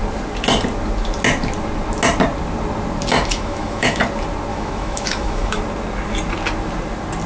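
A metal fork clinking against a ceramic plate as vegetables are picked up: about six sharp clinks in the first half, then only a few faint ticks.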